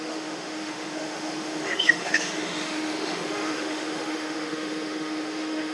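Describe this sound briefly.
Steady background hum with a constant low drone.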